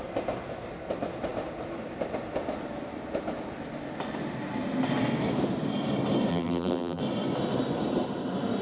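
Electric train passing over a level crossing, its wheels clacking over the rail joints; the running noise grows fuller and louder from about halfway in as the cars go by.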